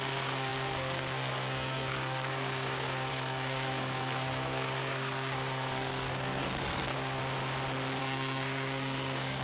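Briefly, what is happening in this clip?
The .46 two-stroke nitro (glow) engine of a Swift 40 RC plane running hard, heard close up from a camera on the wing. It holds a steady pitch.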